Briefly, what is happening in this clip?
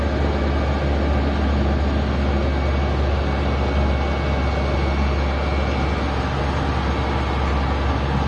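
Cessna 208 Caravan's Pratt & Whitney Canada PT6 turboprop engine and propeller running loud and steady, heard inside the cockpit as the aircraft rolls along the runway after touchdown.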